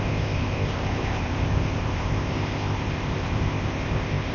Dover, Dover, Vereinigtes Königreich - Dover ferry terminal
Dover ferry terminal, lorries, PA announcements for DFDS departure. Ambisonic recording, converted to binaural. Use of headphones recommended.
Zoom H3-VR